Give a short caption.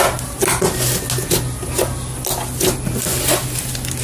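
Hands kneading and pressing thick slime, making irregular sharp sticky clicks and crackles.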